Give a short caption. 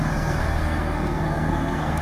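Boat engine running steadily, an even low drone over water and wind noise.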